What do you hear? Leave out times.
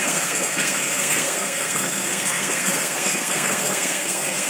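Water falling and splashing steadily, an even rushing sound with no breaks.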